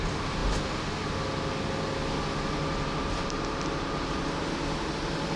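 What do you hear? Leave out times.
Dennis Trident 2/Plaxton President double-decker bus under way, heard from inside the upper deck: steady diesel engine and road noise, with a high whine that comes and goes.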